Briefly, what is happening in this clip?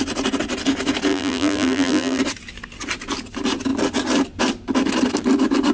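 Sandpaper rubbed by hand over dried papier-mâché, smoothing a sculpted eyeball.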